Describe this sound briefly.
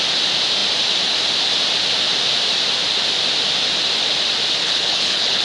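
Heavy rain pouring steadily: an even, bright hiss with no pauses and no single drops or knocks standing out.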